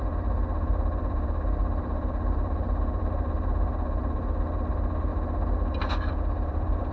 Sound effects > Other mechanisms, engines, machines
A recording of the inside of a train from a recent trip to London using a contact mic.
contact, field, mic, recording, rumble, train